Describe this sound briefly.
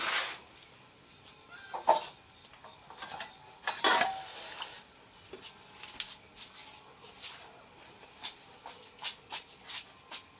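Crickets chirring steadily on two high tones through most of the stretch.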